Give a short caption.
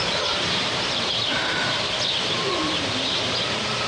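Outdoor rural ambience: a steady, dense high-pitched chirring with a few scattered bird calls.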